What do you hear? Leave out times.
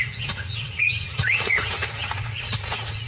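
Many small birds chirping.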